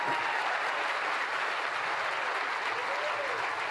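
Audience applauding steadily, as heard in a broadcast speech clip.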